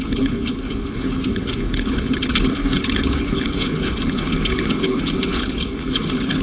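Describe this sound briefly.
Off-road utility vehicle's engine running steadily under way, with frequent knocks and rattles over rough ground.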